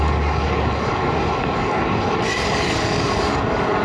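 Steady rush of wind and road noise from a moving road bicycle. A low hum fades out about a second in, and the hiss grows brighter for about a second in the middle.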